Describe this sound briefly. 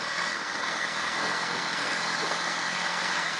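Honda CRF250R motocross bike's four-stroke single-cylinder engine heard from the rider's helmet.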